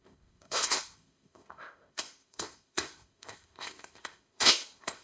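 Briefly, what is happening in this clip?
A 3D-printed plastic fidget toy being popped off a flexed Prusa i3 MK3 spring-steel print sheet.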